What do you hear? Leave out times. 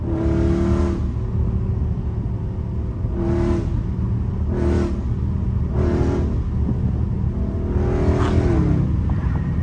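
Catless Dodge Charger Scat Pack's 6.4-litre HEMI V8 exhaust, heard from inside the cabin, very loud. The engine swells and falls back in about eight revving surges as the car accelerates and shifts.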